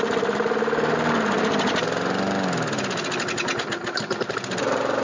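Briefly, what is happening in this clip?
MTD Pro 158 cc push mower engine running, its speed rising and falling over and over, as it burns off the leftover oil in the cylinder after being hydro-locked.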